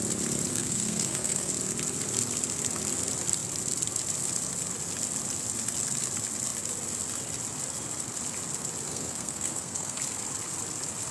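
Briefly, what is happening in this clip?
Small ornamental park fountain splashing steadily into its basin, a continuous hissing gush of falling water.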